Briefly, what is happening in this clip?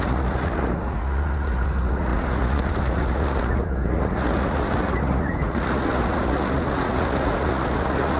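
Wind rushing over a bicycle helmet camera's microphone while riding, a loud, steady rumble and hiss.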